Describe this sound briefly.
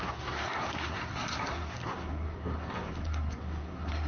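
Brown masking paper crinkling and rustling as it is handled and pressed into place on the box, in a quick run of short crackles.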